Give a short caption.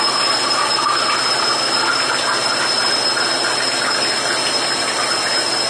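Tap water running from a kitchen faucet into a bottle filter and splashing into a steel sink.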